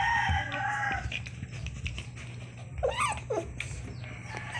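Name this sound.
rooster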